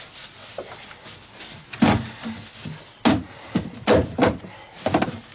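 Irregular thuds and knocks of footsteps on wooden loft boards: about six, starting about one and a half seconds in.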